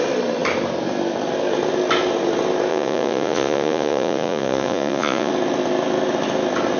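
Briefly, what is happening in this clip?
Two-stroke chainsaw running at a steady pitch.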